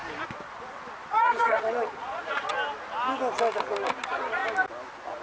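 Several voices shouting and calling out across a football pitch, loudest about a second in, with a few short sharp knocks among them.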